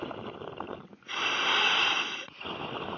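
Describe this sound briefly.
A diver breathing through underwater breathing apparatus, heard over the diver-to-surface comms line: slow, even breath cycles.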